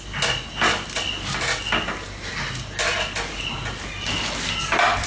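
Small handling noises: light plastic clicks and rubs as a plastic weatherproof cover is worked onto the F connector of a coaxial antenna cable, with a sharper knock about five seconds in.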